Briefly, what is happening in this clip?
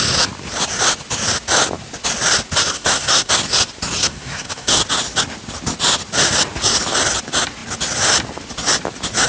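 Staedtler Mars Lumograph Jumbo 8B soft graphite pencil scratching softly across notebook paper while writing Korean cursive. Short, irregular strokes come in quick runs with brief pauses between letters.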